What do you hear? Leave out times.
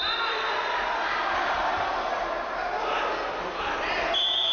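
Shouting voices from coaches and crowd in a sports hall, with occasional thuds of wrestlers on the mat.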